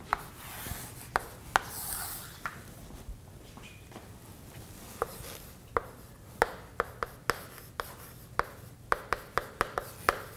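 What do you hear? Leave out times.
Chalk writing on a blackboard: faint, irregular sharp taps as the chalk strikes the board, mixed with short scratchy strokes.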